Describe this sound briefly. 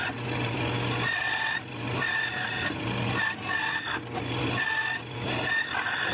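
Bandsaw running, its blade making a string of short cuts through a small hardwood block, each cut adding a brighter whine over the motor hum.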